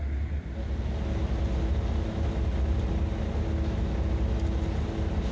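Concrete boom pump truck running while pumping concrete through its hose: a steady, loud mechanical drone that gets louder about half a second in.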